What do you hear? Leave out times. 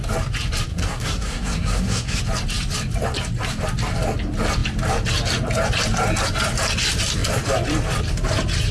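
Pestle grinding and rubbing a thick, gritty rujak cingur sauce in a large stone mortar (cobek): continuous scraping strokes of the pestle against the stone through the paste, over a steady low hum.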